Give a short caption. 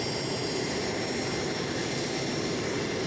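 Aircraft turbine engine running steadily: a dense rumble with a constant high whine over it.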